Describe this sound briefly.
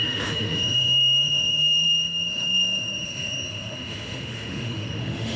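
CSX double-stack intermodal freight train rolling past, its container-laden well cars rumbling and clattering on the rails.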